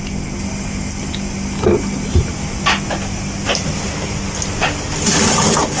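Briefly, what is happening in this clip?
A cockatiel bathing in a shallow water dish: mostly faint.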